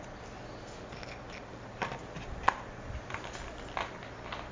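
Scattered sharp clicks and crackles from a plastic soda bottle being handled and its cap worked, the loudest click about two and a half seconds in, with a short crackling stretch near the end.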